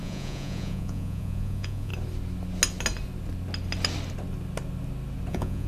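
Light metallic clicks and clinks as snap-ring pliers work a split ring onto a Snowdog bogie wheel axle. The sharpest click comes a little under three seconds in, with a few more scattered after it.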